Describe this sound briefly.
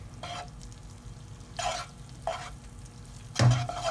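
Butter melting over low heat in a nonstick pan while a plastic slotted spatula pushes it around.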